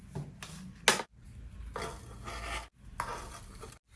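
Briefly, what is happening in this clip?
Hands repotting a plant: potting mix rustling and crunching as it is pushed and pressed into a terracotta pot, with crinkling and light knocks.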